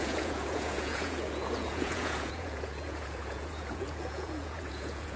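Rain-swollen, muddy floodwater rushing along a stream: a steady churning rush of water.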